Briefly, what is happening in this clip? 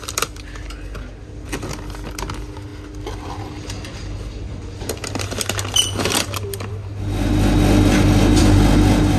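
Shop ambience with a steady electrical hum, and scattered clicks, knocks and rustles of drink bottles, snack packets and a can being handled on wire shelves.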